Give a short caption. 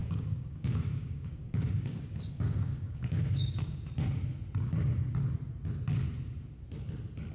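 Basketball dribbled on a hardwood gym floor, with irregular bounces, and several short high squeaks of sneakers on the floor.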